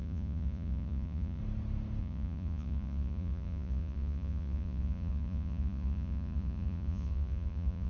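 Steady low drone of a moving diesel railcar heard inside the passenger cabin, its engine hum dipping briefly in pitch about seven seconds in.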